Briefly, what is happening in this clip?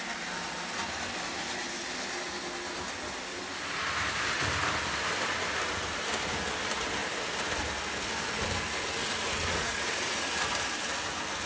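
Lionel O gauge toy trains running on three-rail tinplate track: a steady rumble and whir of motors and wheels.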